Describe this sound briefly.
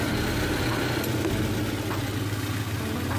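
Toyota Avanza's 1.5-litre VVT-i four-cylinder engine idling steadily, warmed up and holding normal temperature after a thermostat replacement.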